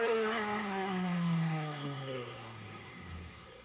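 Electric router's motor spinning down after its power is cut: a falling whine that fades steadily away.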